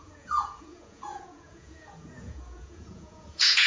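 A 4½-week-old flat-coated retriever puppy gives three short, falling whimpers in the first second and a half. Near the end a training clicker clicks twice in quick succession, the loudest sound.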